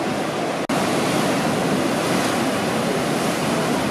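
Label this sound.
ocean waves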